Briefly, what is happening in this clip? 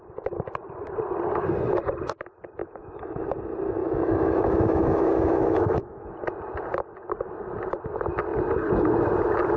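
Underwater sound picked up through a camera's housing.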